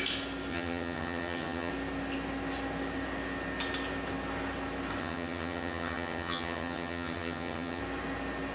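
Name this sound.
metal clinks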